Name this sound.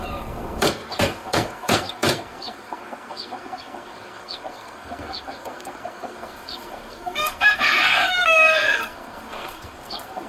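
rooster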